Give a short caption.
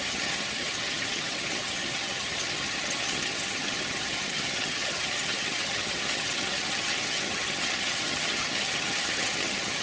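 Fairly hard spring rain falling steadily, an even hiss of drops on a wet wooden deck, with an occasional sharper drip tick.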